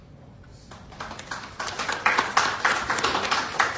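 A room of people applauding: quiet for about a second, then rapid, irregular hand claps that build and grow louder.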